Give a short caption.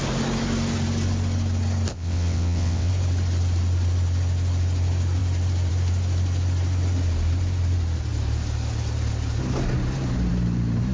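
All-terrain vehicle's engine running steadily as a loud, deep drone.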